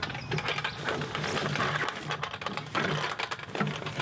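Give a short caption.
Yardbird chicken plucker's steel stand and stainless drum rattling and clanking as it is wheeled over grass and set upright: a rapid, uneven run of clicks and knocks.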